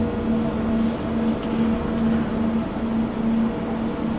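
Steady machinery hum inside a ship, a low droning tone that swells and fades about every half second over a constant rushing noise, with a few faint clicks.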